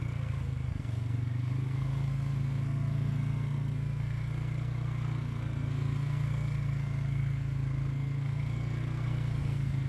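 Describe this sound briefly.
2024 Polaris Sportsman 570 ATV's single-cylinder engine idling with a fast, even putter of firing strokes.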